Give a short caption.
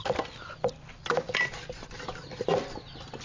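Cleaver chopping through a fish on a wooden chopping board: many sharp, irregularly spaced knocks, with chickens clucking and chirping in the background.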